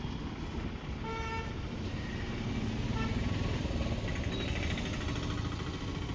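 Busy street traffic, with vehicle engines running in a steady low rumble. A vehicle horn sounds briefly about a second in, and a fainter short honk follows a couple of seconds later.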